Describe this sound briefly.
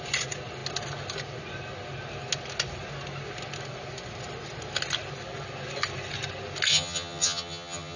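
Scattered small clicks and clacks of smartphone parts being handled: the display panel and battery tapped and knocked against the phone's frame.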